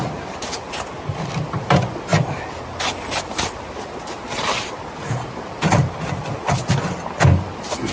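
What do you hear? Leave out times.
Portable sheet-metal tent wood stove being put together by hand: irregular metal clanks, knocks and scrapes as its legs and chimney pipe are fitted, with a couple of sharp knocks standing out.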